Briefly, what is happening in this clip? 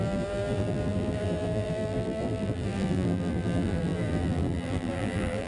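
Rotax 125cc two-stroke single-cylinder kart engine at racing speed, heard onboard.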